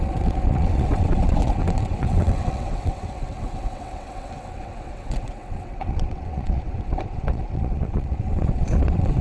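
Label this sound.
wind noise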